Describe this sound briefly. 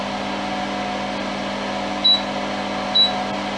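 Small extractor fan running with a steady hum.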